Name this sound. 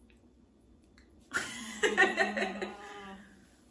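person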